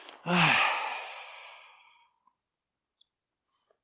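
A man's audible sigh: a breathy exhale with a brief falling voiced tone at its start, about half a second in, tailing off over about a second and a half.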